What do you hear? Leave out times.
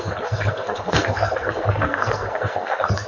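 Curry boiling hard in a cast-iron karai over a wood fire.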